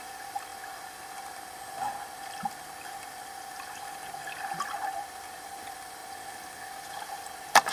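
Underwater ambience: a steady faint hum with scattered small clicks and brief bursts of water noise, and a sharp knock near the end.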